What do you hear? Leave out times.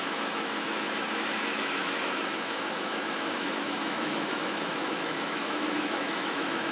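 CNC plasma cutter's torch cutting thick steel plate: a loud, steady hiss that holds constant without a break.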